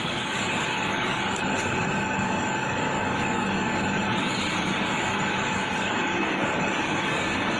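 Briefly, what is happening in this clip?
Steady, even roar of factory background noise with a faint steady hum, unchanging throughout.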